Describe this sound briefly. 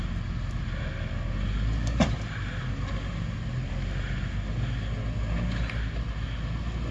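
Jeep Wrangler TJ's 4.0-litre straight-six engine running at low revs while crawling up rock steps, its revs shifting a few times. A few sharp knocks cut through it.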